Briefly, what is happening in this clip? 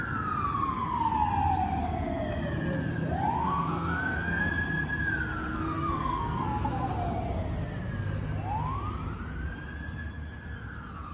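Engines of a fire engine and an ambulance pulling away with a steady low rumble.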